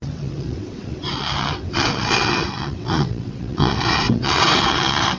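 Powdery frost ice in a glass bowl crunching and rustling in about five short bursts as it is handled, louder towards the end.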